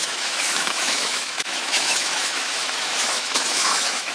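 Yellow nylon rain poncho rustling and crinkling as it is pulled on over the head.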